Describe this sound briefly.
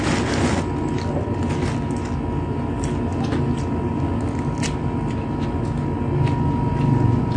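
Close-up eating sounds of rambutans: chewing and sucking the fruit's flesh, and hands pulling open the hairy rinds.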